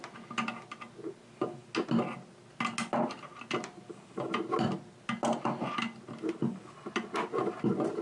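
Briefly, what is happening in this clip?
Adjustable wrenches clinking against each other and a supply-line nut while a braided water supply line is tightened onto a faucet's copper inlet tube.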